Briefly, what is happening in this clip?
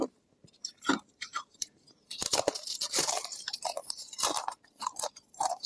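Thick freezer frost crunching as it is bitten and chewed, in many sharp, irregular crunches with short gaps between, mixed with the crunch of gloved hands scooping the packed frost.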